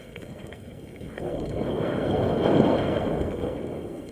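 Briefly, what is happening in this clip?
Mountain bike ripping down dirt singletrack: tyre roar on the dirt and wind rushing over the microphone, swelling and easing with speed.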